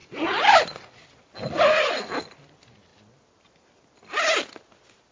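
Canvas bell tent's door zipper being unzipped from inside in three quick pulls.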